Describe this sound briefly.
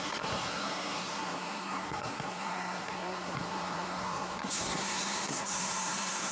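Air compressor running with a steady hum while a compressed-air spray gun hisses in bursts as it sprays PU polish.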